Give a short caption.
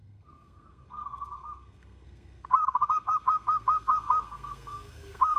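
Zebra dove (perkutut) cooing.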